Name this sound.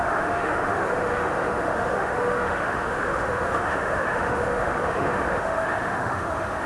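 crow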